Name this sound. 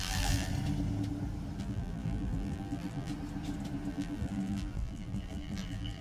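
truck exhaust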